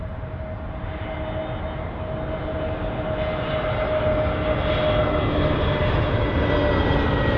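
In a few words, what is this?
jet engine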